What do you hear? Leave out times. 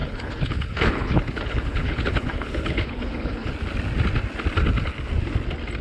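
Mountain bike riding down a dirt forest trail: steady wind rumble on the mounted microphone and tyre noise on the dirt, with frequent rattling knocks from the bike over roots and bumps.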